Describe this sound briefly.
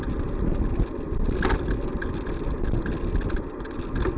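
Car engines and traffic running in a queue at a red light.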